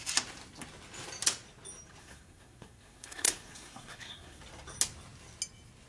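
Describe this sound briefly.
Small steel bolts clicking and clinking against one another and the steel workbench as they are picked up and tried in an engine cover.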